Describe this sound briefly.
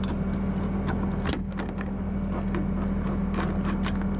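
Flatbed tow truck's engine running steadily at idle, with a long run of sharp metallic clicks and clatter from the wheel straps' ratchets and hooks being released, mostly in the first two-thirds.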